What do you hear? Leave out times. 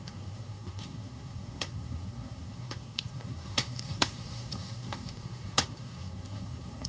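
Light scattered clicks and taps of plastic being handled at the lower corner of a laptop's screen bezel.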